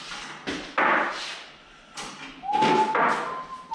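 Hand tools clattering on a garage workbench as sockets are picked out: a sharp knock about a second in, then more clinks and knocks around two to three seconds. From near three seconds a person whistles a single held note.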